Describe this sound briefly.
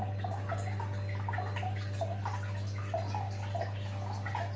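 Aquarium water trickling and bubbling in many small irregular plops, over a steady low hum.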